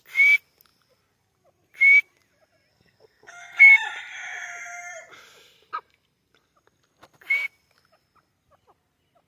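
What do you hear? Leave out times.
Grey francolin (Irani teetar) calling.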